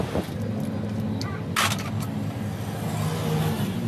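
An engine idling steadily with a low hum, and a single sharp click about halfway through.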